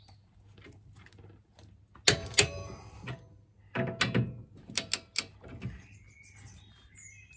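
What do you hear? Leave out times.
Torque wrench ratcheting and clicking in several short runs as the rear suspension arm bolts are tightened to 60 newton meters. Birds chirp faintly in the background.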